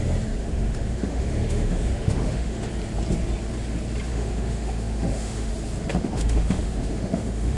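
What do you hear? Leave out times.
Land Rover Freelander engine running steadily at low revs as the vehicle crawls over rough ground, heard from inside the cabin, with a low rumble and a few short knocks.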